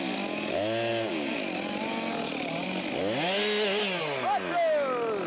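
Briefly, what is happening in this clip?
Two-stroke chainsaw revving up and down several times, its pitch rising and falling in swells.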